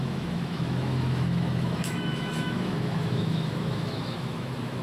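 Steel hair-cutting scissors snipping, one sharp snip about two seconds in that rings briefly with a metallic tone, then a fainter snip, over a steady low hum.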